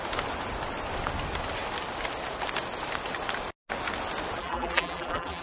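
Steady rain falling, with scattered sharp drop ticks. It cuts out for a moment just before three and a half seconds in, then fades away near the end.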